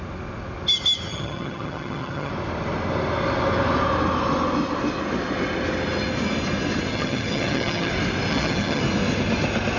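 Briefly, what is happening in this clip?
DR1A diesel multiple unit passing.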